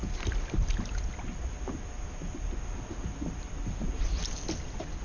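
Water lapping and small knocks against a kayak's plastic hull, over a steady low rumble, with one sharper click about three-quarters of the way through.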